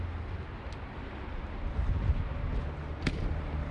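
Steady low rumble of distant road traffic, with a single sharp click about three seconds in.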